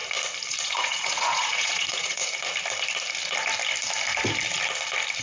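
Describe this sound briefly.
Peanuts and fresh curry leaves frying in hot oil in a pressure cooker: a steady sizzle with many small crackles and pops.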